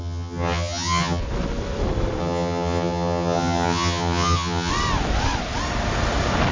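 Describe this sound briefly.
FPV racing quadcopter's four DYS 2205 brushless motors and propellers whining, the pitch swinging with throttle.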